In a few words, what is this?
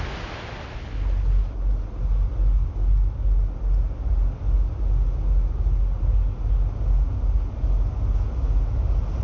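ship engine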